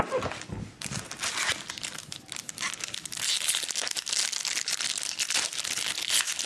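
Foil trading-card pack wrappers crinkling as the packs are handled and lifted out of their box, the crinkling getting denser and louder from about two and a half seconds in.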